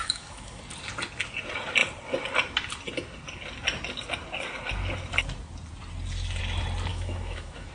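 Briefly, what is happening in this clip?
Mouth sounds of eating birria tacos dipped in consommé: wet chewing, bites and lip smacks coming in irregular clicks.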